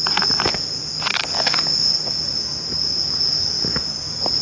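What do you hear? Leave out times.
Steady high-pitched chorus of night insects, a continuous shrill trill, with a few faint clicks.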